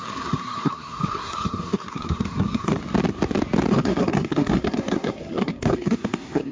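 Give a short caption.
Fireworks finale barrage.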